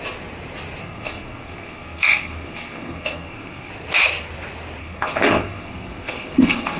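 Cloth bandage being wound around a wrist, with three sharp snaps of the strip about two seconds, then just over a second, apart, and smaller clicks and rustles near the end.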